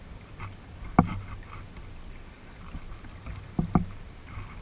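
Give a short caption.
Water lapping and gurgling against the hull of a Hobie sail kayak moving slowly through calm water. A few short sharp knocks stand out.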